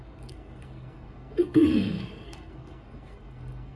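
A woman's short vocal noise, falling in pitch, about one and a half seconds in as she eats a chicken wing, over a faint low hum.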